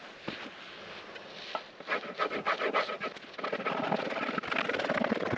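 Repeated rubbing and scraping strokes, sparse at first, then denser and louder from about two seconds in.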